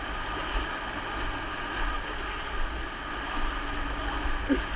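A river running high and fast, its water rushing steadily, with gusts of wind rumbling on the microphone.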